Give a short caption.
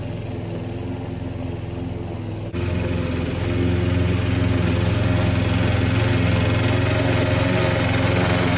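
Toro Recycler lawn mower's Briggs & Stratton single-cylinder engine running steadily under load while cutting tall grass.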